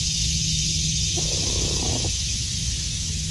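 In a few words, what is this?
hen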